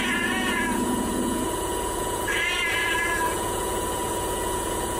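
Domestic cat meowing twice, about two seconds apart, with a third meow starting at the very end, begging for a snack.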